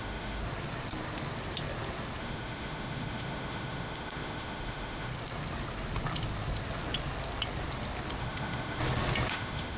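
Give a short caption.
Battered pieces of pork belly deep-frying in oil in a kazan at a moderate boil.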